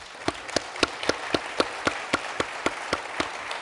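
Audience applause, with one clapper close to the microphone standing out in an even beat of about four claps a second.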